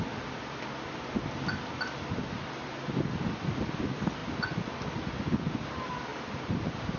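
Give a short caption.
Uneven low background noise of a machine shop with a CNC mill standing by.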